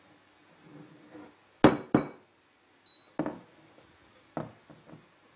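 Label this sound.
mixing bowl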